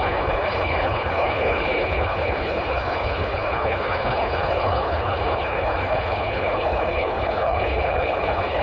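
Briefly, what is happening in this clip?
Jet engines running at low power on the ground, a steady roar with a high whine over it that holds level throughout. The sound comes from the Antonov An-124's four Progress D-18T turbofans.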